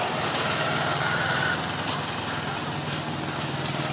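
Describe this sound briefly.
Steady low rumble of an engine running.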